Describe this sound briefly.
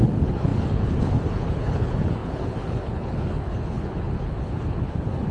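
A car driving along a road: steady low rumble of tyre and wind noise.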